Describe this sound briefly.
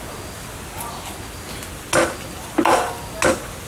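Cleaver chopping a fish on a wooden table: sharp chops, some single and some in quick runs of several, with pauses between.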